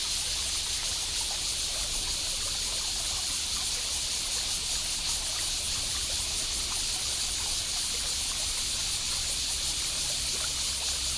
隆昌村, Donghe Township - Cicadas and streams
Cicadas sound, The sound of water streams
都蘭林場 Donghe Township, Taitung County, Taiwan, 6 September 2014